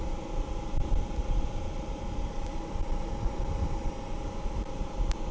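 Suburban NT-30SP propane RV furnace running with its burner lit: a steady low rumble with a steady hum over it.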